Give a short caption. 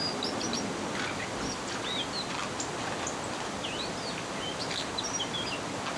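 Male Daurian redstart calling faintly.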